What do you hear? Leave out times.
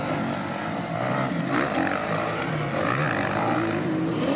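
Motocross bike engines revving hard as the bikes race past on the dirt track, their pitch repeatedly rising and falling with the throttle.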